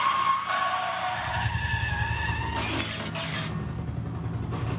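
Car tires squealing with a deep engine rumble that sets in after about a second. A loud hissing burst from the mist jets follows about three seconds in.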